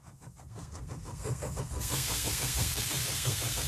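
Steam engine sound: a low rumble with rapid, even beats fades in, then a steady hiss of escaping steam cuts in about halfway and holds.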